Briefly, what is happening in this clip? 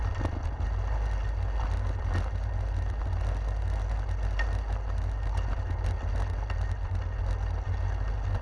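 Bicycle riding over a brick-paved street: low wind rumble on the handlebar-mounted camera with a constant rattle of small clicks from the bricks.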